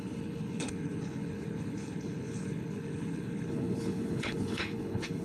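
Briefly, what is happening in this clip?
Kitchen handling sounds: scattered knocks and clinks of bottles, glassware, dishes and utensils over a steady low hum with a faint held tone.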